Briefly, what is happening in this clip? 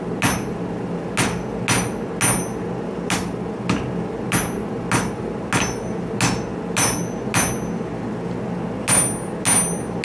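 Hand hammer striking a red-hot Damascus steel bar on an anvil.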